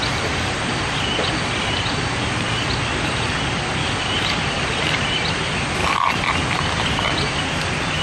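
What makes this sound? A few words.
nature ambience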